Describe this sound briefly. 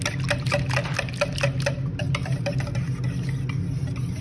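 A wire whisk beating cream sauce in a stainless steel bowl.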